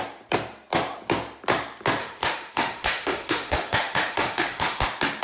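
Small wooden mallet hammering the hard shell of a giant lobster claw on a plastic cutting board: a long run of sharp knocks that speeds up from about two to about four blows a second. The blows are just beginning to crack the shell.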